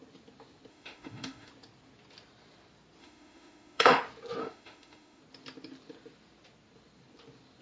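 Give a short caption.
Screwdriver and small metal parts clicking, clinking and scraping against the motor housing of a vintage KitchenAid 3B stand mixer as its speed control plate is worked loose. Scattered irregular taps.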